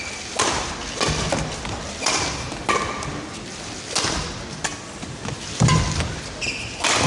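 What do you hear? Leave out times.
Badminton rally.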